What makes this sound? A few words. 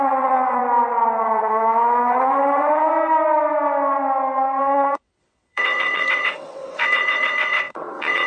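siren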